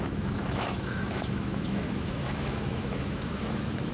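A steady low hum runs throughout, with three short sharp clicks in the first second and a half.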